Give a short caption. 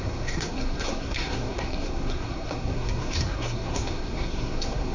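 A child chewing and crunching on raw cucumber slices with her mouth close to the microphone: faint, irregular crisp crunches and mouth clicks.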